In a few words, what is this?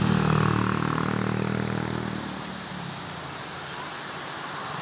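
motor vehicle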